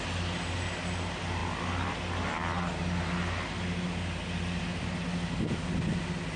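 Fendt 724 Vario tractor's six-cylinder diesel engine running steadily under load while its Krone EasyCut butterfly mower cuts grass. It makes a low drone with a regular pulse, and a few short low thumps come near the end.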